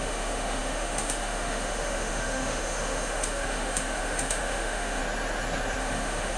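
Steady background hiss with a low mains hum, broken by about seven sharp computer mouse clicks spread through, two of them in quick pairs.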